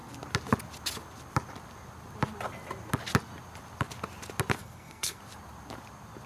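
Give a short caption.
A basketball being dribbled on an outdoor asphalt court.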